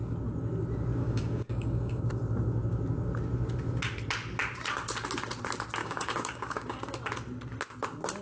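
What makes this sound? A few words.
applause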